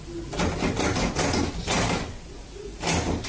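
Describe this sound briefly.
Door's lever handle rattling and the door knocking in its frame as a cat hangs on the handle and pulls at it, in repeated bursts of clicks and clunks.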